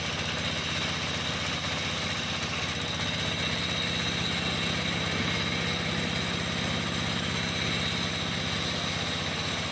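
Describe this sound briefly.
Vertical band sawmill running steadily while a log is pushed through the blade and sawn into a board: a constant machine hum with a steady high whine over it.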